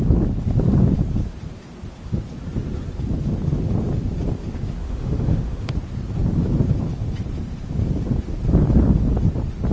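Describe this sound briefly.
Wind buffeting the camera's microphone, a low rumble that rises and falls in gusts, with a few faint clicks.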